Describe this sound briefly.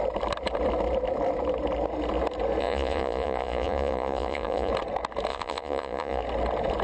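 Steady wind rush on the camera microphone and tyres rumbling over dry dirt singletrack as a single-speed 29er mountain bike is ridden, with frequent small knocks and rattles from bumps in the trail.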